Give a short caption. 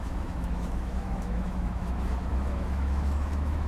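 Steady low rumble of city road traffic, engines and tyres running continuously.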